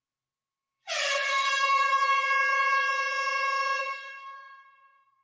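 Air horn sounding one long blast about a second in. It is a steady, bright pitched tone with a brief dip in pitch as it starts, held for about three seconds, then dying away over a second or so.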